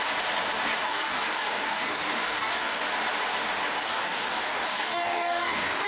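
A loud, steady hiss, then about five seconds in an acoustic guitar starts playing clear picked notes.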